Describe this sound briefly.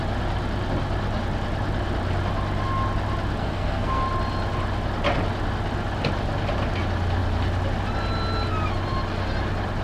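Heavy diesel engines running steadily as a log truck sits and a hydraulic log loader works logs onto it.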